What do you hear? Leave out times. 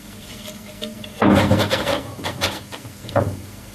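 Metal paint can handled on a shelf.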